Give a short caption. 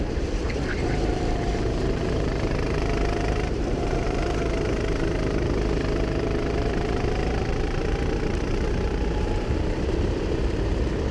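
Go-kart engine running at racing speed, its pitch climbing through a long stretch of acceleration, dipping as the kart slows.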